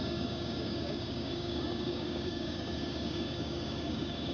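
Long container freight train rolling through the spiral tunnel curves: a steady, loud rumble with thin, steady high tones held over it.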